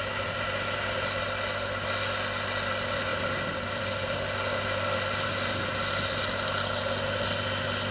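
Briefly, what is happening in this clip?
Challenger MT865C tracked tractor's Caterpillar C18 diesel engine working steadily under load while pulling a reversible plough through the soil, growing gradually louder as it comes close.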